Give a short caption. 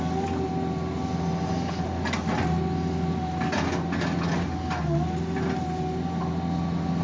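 PC200 hydraulic excavator running under load while digging a ditch in peat, heard from inside the cab.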